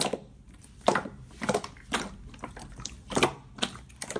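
Clear slime being squeezed and pressed by hand, making irregular sticky clicks and small pops.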